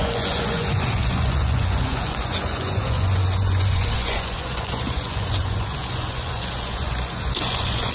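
Chicken pieces sizzling over charcoal on a kettle barbecue grill, under uneven wind rumble on the microphone, with one sharp click near the end.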